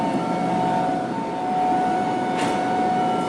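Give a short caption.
Steel melt-shop machinery noise: a steady hum with several held whining tones.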